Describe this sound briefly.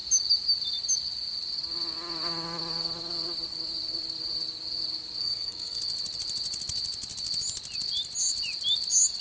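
Insects chirring.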